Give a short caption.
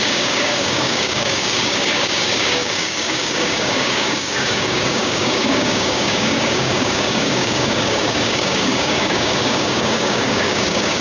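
Steady loud hiss of a high-flame burner under a large aluminium pot, with oil sizzling and crackling as whole spices fry in it for the sambar tempering.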